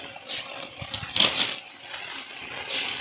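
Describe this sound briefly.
Feathers being pulled by hand from a country chicken carcass.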